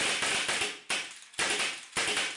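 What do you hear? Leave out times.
Homemade air-powered gatling-style paintball minigun firing in long continuous bursts of rapid shots.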